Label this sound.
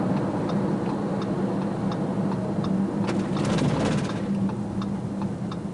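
turn signal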